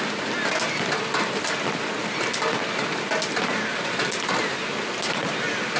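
Layered ambient soundscape of irregular sharp clicks and crackles over a steady hiss, with a few faint short chirps.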